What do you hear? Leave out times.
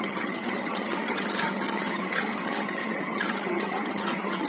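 3x3 Rubik's cube turned by hand, its plastic layers clicking and clattering in quick, irregular turns over a steady background hum.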